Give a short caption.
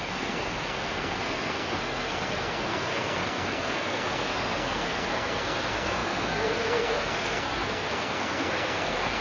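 Shallow mountain stream rushing over stones, a steady rush of water.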